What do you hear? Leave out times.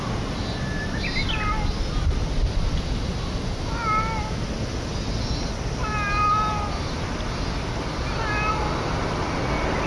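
A cat meowing.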